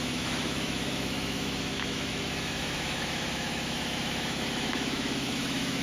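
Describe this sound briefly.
Hobart V1401 140-quart floor mixer running with its wire whip in the empty bowl: a steady motor and gear-drive hum.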